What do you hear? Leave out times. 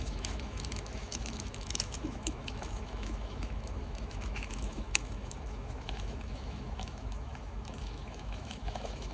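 Brazilian whiteknee tarantula (Acanthoscurria geniculata) chewing its prey: faint, irregular crunching clicks as it works the prey in its mouthparts.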